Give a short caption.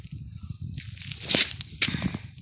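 Footsteps crunching on loose gravel, irregular.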